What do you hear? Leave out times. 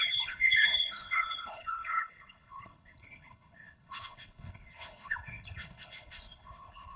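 Several tui singing in the trees: phrases of clear notes at several pitches mixed with sharp clicks, coming in bursts with short pauses between them.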